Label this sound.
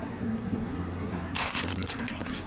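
paper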